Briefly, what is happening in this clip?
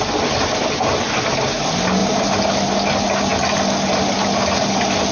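LG VC2 front-loading washer-dryer in its final rinse: the drum tumbles a soaked double duvet, with water sloshing and splashing. Under it, a steady hum from the spray-jet pump switches on and off.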